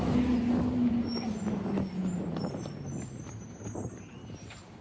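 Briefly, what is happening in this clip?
Automated side-loader garbage truck's engine running.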